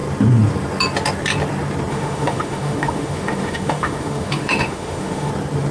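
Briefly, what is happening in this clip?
A spoon clinking lightly against a ceramic soup bowl a few times as broth is stirred and tasted, over a faint steady low hum.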